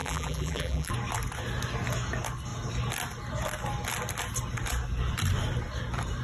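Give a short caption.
Stickerless 3x3 speed cube being turned fast by hand, its plastic layers clicking and clacking in irregular runs of turns.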